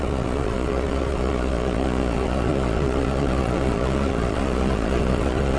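Vacuum truck's engine running steadily: a low drone with a few held tones, slowly getting a little louder.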